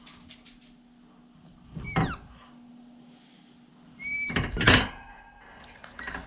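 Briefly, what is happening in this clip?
Siberian husky puppy giving several short, high-pitched whines and yips. Dull thumps and rubbing come from the puppy pressing against the camera.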